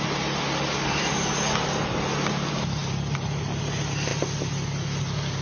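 Steady low hum of an idling car engine, with even outdoor roadside noise over it.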